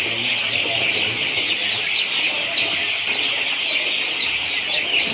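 A large flock of ten-day-old broiler chicks peeping without pause, a dense chorus of many short, high, overlapping chirps.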